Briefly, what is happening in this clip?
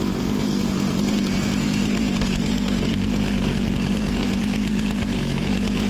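Stihl 661 chainsaw, a big two-stroke, revving up to full throttle and holding a steady high-revving note.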